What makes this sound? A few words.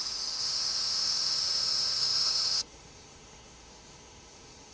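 insects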